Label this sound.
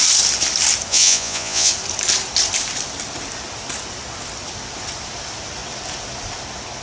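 footsteps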